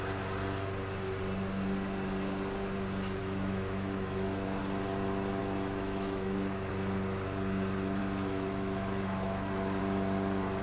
Eckernförder Str., Kronshagen, Deutschland - Power mower noise
Infernal noise of two power mower. Zoom H6 recorder, xy capsule